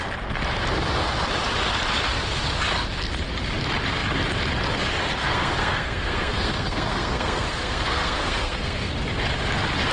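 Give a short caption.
Wind rushing over the camera microphone during a fast ski descent, mixed with the edges of Blizzard Quattro skis scraping across packed snow. The noise is steady and heavy at the low end.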